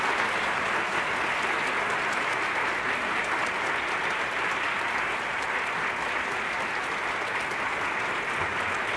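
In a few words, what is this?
audience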